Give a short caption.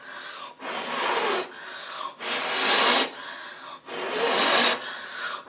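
A person blowing on freshly painted toenails to dry the nail polish.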